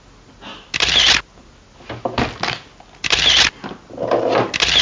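Camera shutter clicks, three loud ones about two seconds apart with softer sounds between.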